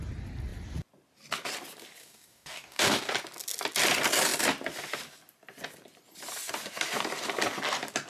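Wind rumbling on the microphone for about a second and a half. Then a brown paper bag crinkles and rustles in a string of loud bursts as a hand rummages in it and lifts out the food, stopping about a second before the end.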